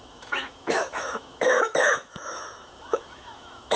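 A young man coughing several times in a short fit, the coughs bunched in the first half, with one small cough near the end.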